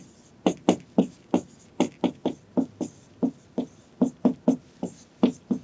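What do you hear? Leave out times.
Marker pen writing on a board.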